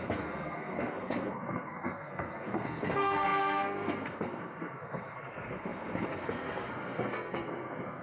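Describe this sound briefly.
Passenger coaches of a KAI local train rolling past at close range, wheels clacking over the rail joints under a steady rumble.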